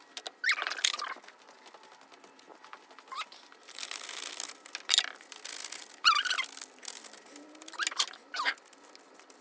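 A cloth rubbing over a plastic-covered poster, followed by a whiteboard marker writing on the glossy surface in a string of short scratching strokes.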